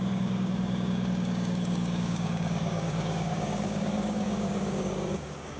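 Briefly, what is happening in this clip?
Diesel engine of a heavily loaded off-highway log truck pulling past.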